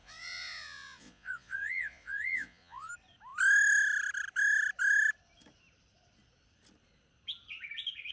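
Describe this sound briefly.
Black-throated laughingthrush calling.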